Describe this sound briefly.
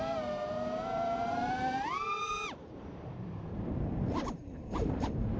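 Four brushless motors and props of an FPV racing quad (T-Motor F60 Pro 2500kv motors spinning DAL Cyclone 5046 props) whining, the pitch sweeping up sharply with each throttle punch. The whine drops out briefly a few times as the throttle is chopped.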